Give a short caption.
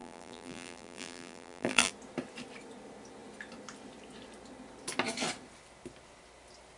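Kitchen knife knocking and tapping on a wooden cutting board while slices of blanched pufferfish (fugu) are cut and moved about. The knocks are scattered and sharp.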